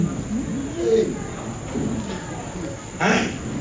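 A lull between a preacher's phrases: faint voices murmur in a church hall under a steady high-pitched tone, and a short, louder voice sound comes about three seconds in.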